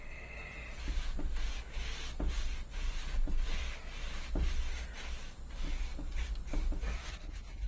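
Damp microfibre rag rubbing and wiping over the painted wood of a rocking chair's back, in repeated back-and-forth strokes, with a few light knocks against the chair and a steady low rumble underneath.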